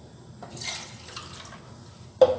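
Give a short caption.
Water poured from a plastic cup into a pot of sugar, splashing and dripping.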